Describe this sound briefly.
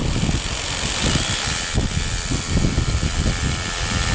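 Handheld electric power drill running steadily as it bores into rock.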